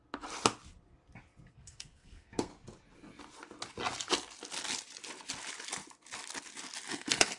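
Clear plastic shrink-wrap being torn and peeled off a sealed trading-card box. A few scattered crackles come first, then dense, continuous crinkling from about halfway in.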